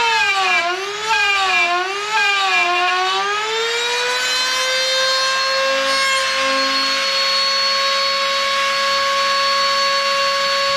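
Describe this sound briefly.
Electric router with a half-inch straight bit spinning up and running with a high steady whine.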